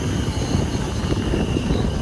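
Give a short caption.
Train running along the track.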